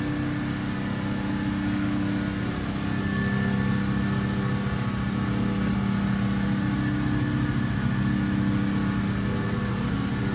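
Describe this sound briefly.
Twin Volvo Penta KAD300 diesel sterndrive engines running flat out at just over 4,000 RPM, the boat at almost 31 knots on a top-speed run.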